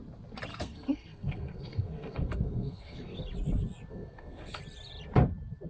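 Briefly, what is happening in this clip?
Spinning reel being cranked as a hooked fish is fought, over uneven rumble of wind and water against a small boat, with scattered clicks.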